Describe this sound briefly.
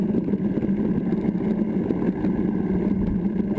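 Benelli TNT 125's single-cylinder four-stroke engine running at a steady, even pitch while the bike is ridden along a rough stony track.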